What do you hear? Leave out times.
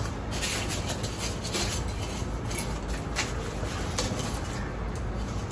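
Cardboard box inserts and plastic wrapping being handled and pulled apart.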